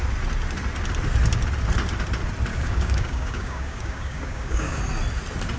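Open safari jeep driving along an unpaved forest track: steady low engine and tyre rumble with wind on the microphone and scattered light rattles and ticks.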